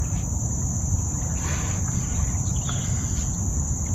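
Steady high-pitched drone of insects in the marsh, over a low rumble of wind on the microphone.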